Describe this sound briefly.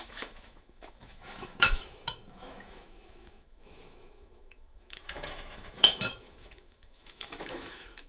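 Kitchen handling sounds: a plastic vacuum bag crinkling, and metal tongs clinking against a glass bowl as a cooked tri-tip is lifted out onto a cast-iron griddle.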